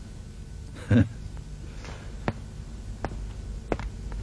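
A telephone handset set down with a dull thud about a second in, followed by a few light clicks of handling, over quiet room tone.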